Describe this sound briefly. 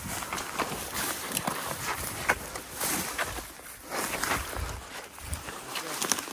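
Walking through dense brush: boots tramping through dry low shrubs while spruce branches scrape and swish against clothing and the camera, with irregular twig crackles throughout.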